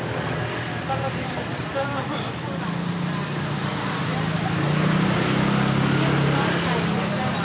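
Road traffic with a motor vehicle's engine humming close by, growing louder about two and a half seconds in and easing off near the end, over scattered voices of people on the street.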